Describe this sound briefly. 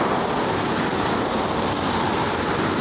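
Boeing 747-8's four GEnx-2B turbofan engines running at high power on the takeoff roll, a loud steady roar.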